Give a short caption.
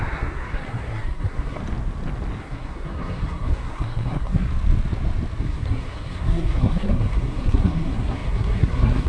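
Wind buffeting the microphone of a camera on a moving bicycle, with a steady low rumble.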